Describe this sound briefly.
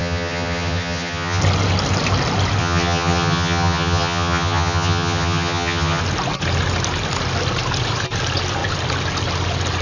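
Rain falling on a garden pond's surface.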